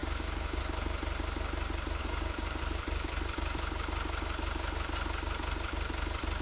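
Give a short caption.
Tractor engine idling steadily.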